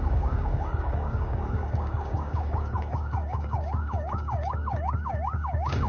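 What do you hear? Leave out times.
Emergency siren on a fast yelp.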